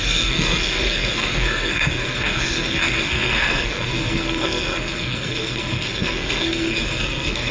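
Chairlift ride: a steady low rumble with a faint on-and-off hum, and a few soft clicks a little before the middle.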